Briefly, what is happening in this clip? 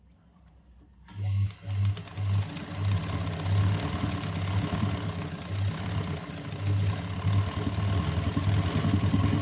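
Sewing machine doing free-motion embroidery, stitching a satin-filled leaf through fabric held in a hoop.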